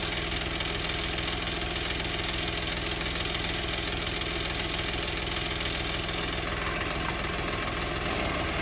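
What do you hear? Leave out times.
Chainsaw cutting into a fallen tree trunk in two bursts.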